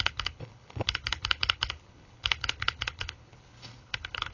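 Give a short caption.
Mechanical keyboard fitted with Akko Jelly Pink linear switches being typed on: bursts of rapid key clacks with short pauses between them.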